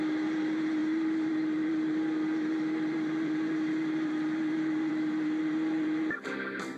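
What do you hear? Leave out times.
Forage harvester at work chopping maize, running as a steady machine drone with a constant hum.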